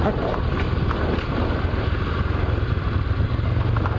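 Motorcycle running while being ridden down a steep dirt track, a steady low engine rumble under constant riding noise, with scattered faint clicks.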